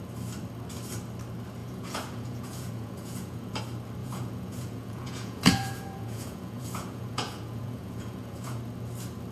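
A girl chewing a cheese quesadilla close to the microphone: soft, scattered mouth and chewing sounds over a steady low hum, with one sharper click about halfway through.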